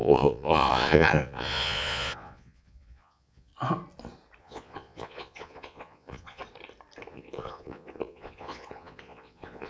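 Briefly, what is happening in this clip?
Close-up mouth sounds of a man eating pork by hand.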